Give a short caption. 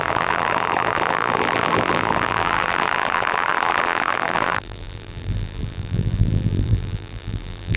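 Car cabin noise at highway speed.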